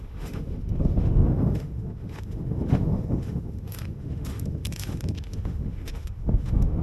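Footsteps crunching on loose river shingle, about two steps a second, with wind rumbling on the microphone underneath.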